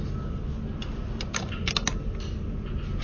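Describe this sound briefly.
A Toyota JZ straight-six idling with a steady low rumble, seated on newly fitted solid-style Serial Nine engine mounts.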